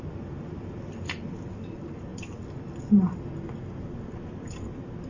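Eating sounds close to the microphone: soft wet mouth clicks and smacks a few times while chewing rice eaten by hand, with a short low vocal sound about three seconds in.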